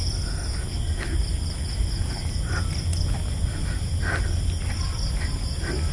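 A steady chorus of night insects chirring at several high pitches, over a low rumble of wind and handling on the phone microphone, with a few faint scuffs of footsteps on the path.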